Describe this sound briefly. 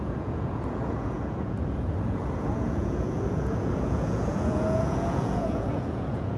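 Busy city street: steady traffic and passersby throughout.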